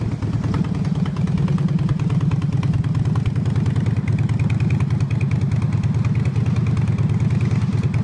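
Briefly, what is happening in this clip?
Harley-Davidson Dyna Fat Bob V-twin idling through Akrapovic exhausts.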